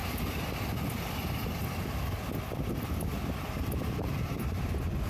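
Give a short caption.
Wind rushing over the microphone of a camera on a moving bicycle, with tyre and road noise under it and a scatter of small clicks and rattles.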